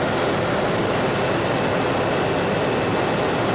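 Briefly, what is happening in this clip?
Aerospatiale helicopter in cruise flight, heard from inside the cabin: the turbine and rotor run with a loud, steady, even rushing noise that does not change.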